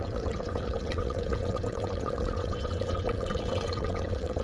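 Chicken and yakhni gravy bubbling and sizzling in an open aluminium pressure cooker on the flame, a steady dense crackle of small pops, as the liquid cooks down in the frying-down (bhuna) stage.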